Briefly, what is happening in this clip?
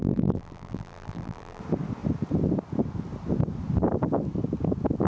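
Wind buffeting the microphone in irregular low gusts.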